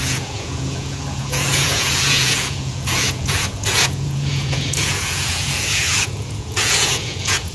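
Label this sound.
pressure sprayer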